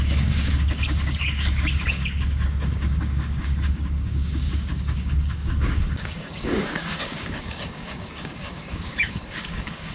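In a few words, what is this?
dog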